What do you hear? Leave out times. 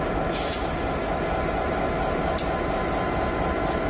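Pair of EMD G26CW diesel locomotives with Roots-blown two-stroke engines working at low speed: a steady engine drone with a held whine.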